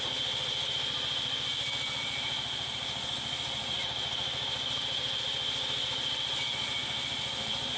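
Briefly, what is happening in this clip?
Large band saw running with a steady high whine while it rips rain tree wood into small boards, its cutting noise rising and falling with each pass of the plank.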